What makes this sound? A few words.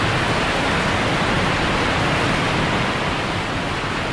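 river rapids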